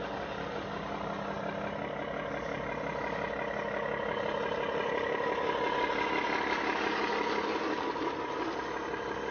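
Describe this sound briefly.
Radio-controlled model trucks driving, with a steady engine-like running sound.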